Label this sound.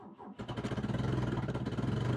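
car engine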